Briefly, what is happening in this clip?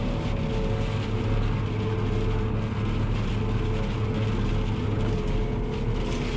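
A New Holland TM165 tractor's diesel engine running steadily while driving, heard from inside the cab.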